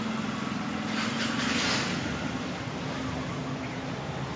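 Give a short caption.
Road traffic noise.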